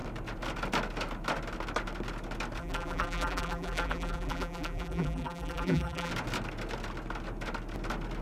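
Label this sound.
rain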